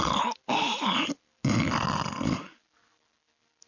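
A person snoring: three snores in quick succession, stopping about two and a half seconds in.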